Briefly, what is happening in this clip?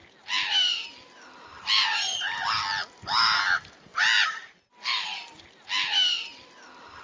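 A flock of flamingos honking.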